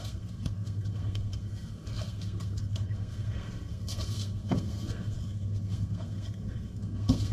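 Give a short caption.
Breadcrumbs rustling as gloved hands turn and press potato cakes in a ceramic bowl of crumbs, with a few light clinks against the bowl and plate.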